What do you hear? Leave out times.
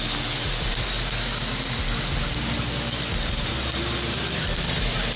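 Egg-coated stuffed crepe parcels shallow-frying in hot oil in a non-stick pan: a steady sizzle with scattered small crackles and pops of spitting oil.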